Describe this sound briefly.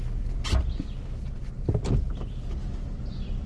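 Chevrolet Silverado Trail Boss pickup idling, heard from inside the cab, with a few knocks as the driver shifts about at the open door.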